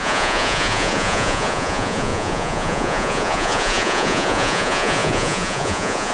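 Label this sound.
ocean waves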